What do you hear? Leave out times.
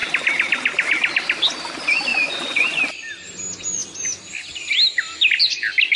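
Several forest birds calling and singing.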